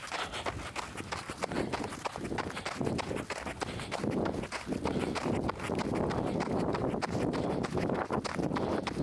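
Running footsteps on snow, a quick steady rhythm of footfalls picked up by a body-worn camera.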